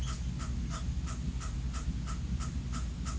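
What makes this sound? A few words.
animal call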